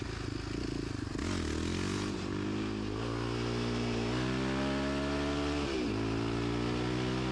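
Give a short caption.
Yamaha Raptor 700 quad's single-cylinder four-stroke engine accelerating up through the gears.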